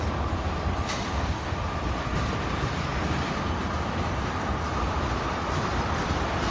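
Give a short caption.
Freight train of tank cars rolling past close by: a steady rumble of steel wheels on the rails with the clickety-clack of wheels over rail joints. A faint, thin wheel squeal comes and goes over the top.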